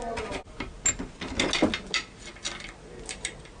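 Scattered light metal clicks and clinks from an anchor shackle and chain being worked at a bench vise, most of them about two seconds in.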